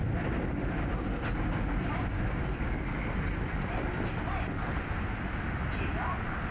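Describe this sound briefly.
Subway train running at speed through an underground tunnel, heard from inside the front car: a steady, loud rumble of wheels on rail and running gear, with light rail clicks.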